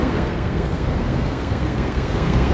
湖井頭, Lieyu Township - At the beach
At the beach, Sound of the waves, Birds singing
Zoom H2n MS +XY